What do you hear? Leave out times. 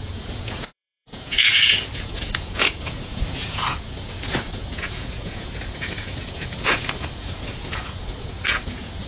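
Small hard plastic cases handled and opened by hand: scattered sharp clicks and taps.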